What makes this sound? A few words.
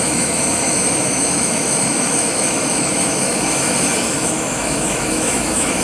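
hammer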